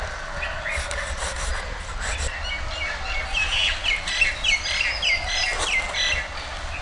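A small bird chirping, with a quick run of short, falling chirps through the middle, over a steady low rumble.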